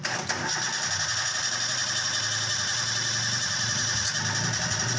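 Toyota Avanza engine being cranked by its starter motor. It starts suddenly a moment in and keeps going steadily without the engine catching: a no-start.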